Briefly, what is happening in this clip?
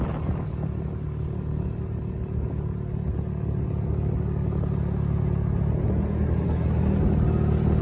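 A motorcycle engine running at road speed, with wind over the microphone.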